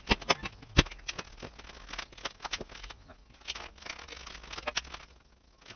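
Scattered light clicks and knocks: sandaled footsteps on a concrete floor and hands working in a tractor's engine bay, with one firmer knock about a second in.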